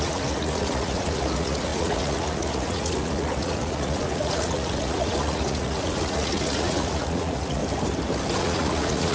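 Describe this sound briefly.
Steady rushing, splashing water from a container ship's bow wave and wash.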